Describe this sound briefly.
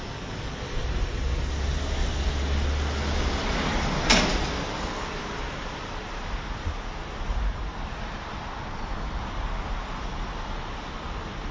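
Night street traffic.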